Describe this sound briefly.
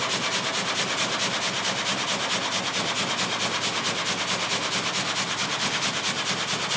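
Frame sawmill (gang saw) running and sawing a log: the reciprocating frame of blades cutting through the wood with a steady, even, fast pulse of strokes.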